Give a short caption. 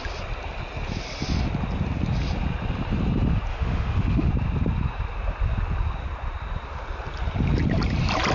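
River water flowing steadily over a rocky bed.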